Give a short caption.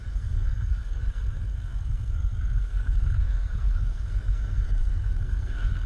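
Snowboard sliding and scraping over packed snow, a steady low rumble mixed with wind on the microphone, with a few sharp clicks or knocks.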